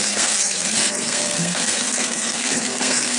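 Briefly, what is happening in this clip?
Fried rice sizzling in a wok while being stir-fried with a wooden spatula, with a steady hiss and frequent short scrapes and taps of the spatula against the pan.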